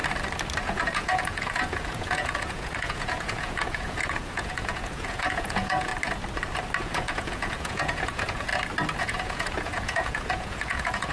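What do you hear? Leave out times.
Light rain falling on a clay tile roof: a steady hiss of rain with many irregular drop ticks.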